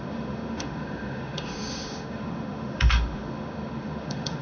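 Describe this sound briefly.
Sparse, faint clicks of a computer keyboard and mouse.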